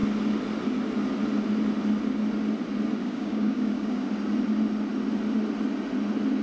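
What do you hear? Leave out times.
Jet engines of a large aircraft running steadily.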